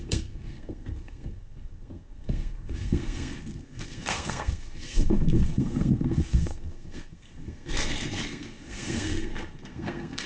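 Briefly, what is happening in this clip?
Plastic Lego bricks clicking and clattering as loose pieces are picked through and pressed onto the model.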